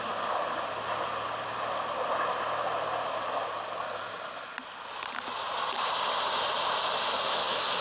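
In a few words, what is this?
4WD vehicle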